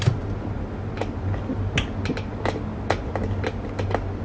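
Fingernails clicking against the glass back of a OnePlus 6 smartphone while picking at its protective film, in scattered sharp ticks. A low steady hum lies underneath.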